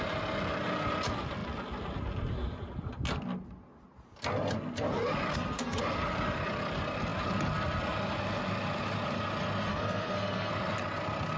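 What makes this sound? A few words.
lathe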